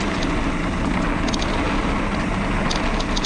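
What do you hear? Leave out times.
Wind buffeting the camera microphone during a fast downhill bike ride on a dirt trail. Underneath is a steady rumble from the tyres, with an irregular rattle and clatter as the bike goes over bumps.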